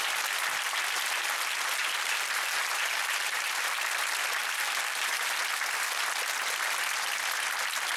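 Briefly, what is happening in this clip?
Audience applauding: dense, even clapping that breaks out at once and holds steady throughout.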